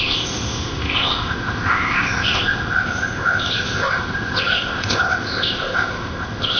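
Wild songbirds singing and calling: many short, high, downward-slurred chirps and notes at irregular moments. About a second in, a steady higher tone joins them. All of it sits over a low background rumble.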